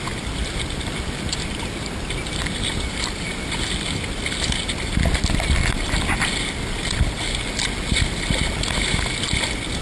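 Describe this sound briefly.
Boots walking through soft, wet estuary mud, heard as faint, scattered clicks and sucking sounds.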